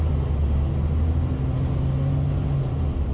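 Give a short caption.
Scania single-deck bus's diesel engine pulling hard under acceleration, heard from the rear seats.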